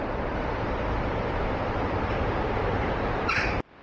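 A steady rushing outdoor noise, then a single short harsh bird call near the end, cut off abruptly.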